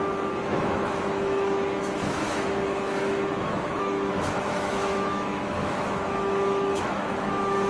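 A 3000-ton open-die hydraulic forging press working a red-hot steel shaft: a loud hydraulic hum that cuts out and restarts about once a second with the press strokes, with a few sharp knocks.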